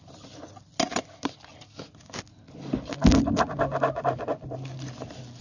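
Pen scratching on paper as lines are drawn along a ruler, with small taps and a low bump against the table a little past halfway.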